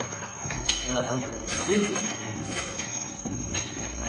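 Low electrical hum from guitar amplifiers left on between songs, with scattered clicks and knocks as guitar cables and pedals are handled. A thin, steady high whine runs underneath.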